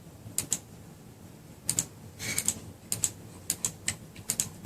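Scattered small clicks and light taps: button presses on a vape mod as it is switched off, and the metal parts of a Kayfun atomizer being handled.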